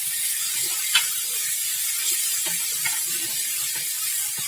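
Ground masala paste of onion, garlic and ginger frying in hot oil in a non-stick kadhai: a steady sizzle, with a wooden spatula scraping and knocking against the pan as the paste is stirred.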